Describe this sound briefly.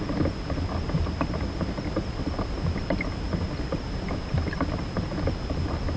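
Kayak on calm sea water: a steady low rumble of water against the hull with scattered small clicks and knocks, and a thin steady high whine over it.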